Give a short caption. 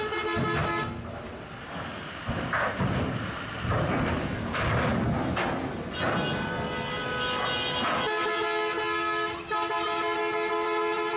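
Vehicle horn honking.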